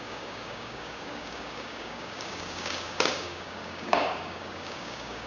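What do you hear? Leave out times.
Plastic cling wrap pulled out from its roll: a rising rustle.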